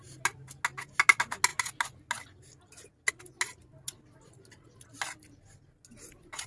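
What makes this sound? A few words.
spoon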